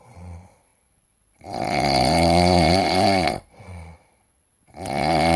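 Snoring: two long, loud snores, each about two seconds, with a short, fainter breath before each.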